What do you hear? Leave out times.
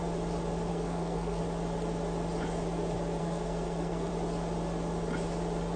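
Steady electrical hum with a faint even hiss and a few faint ticks; the soldering work itself makes no clear sound.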